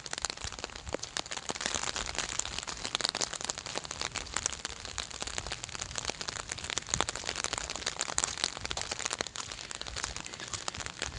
Soundscapes > Nature
RAINClth-CU On Umbrella Nicholas Judy TDC
Raining under an umbrella.
rain, under, umbrella